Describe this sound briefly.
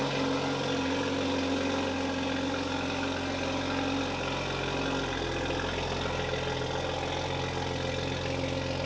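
2020 Toyota Supra's turbocharged 3.0-litre inline-six, fitted with an aftermarket downpipe and tune, cold-starting.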